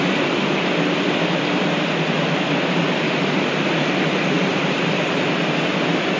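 Steady rushing hum of a standing 500 Series Shinkansen train, its air-conditioning and equipment cooling fans running, with no change in level.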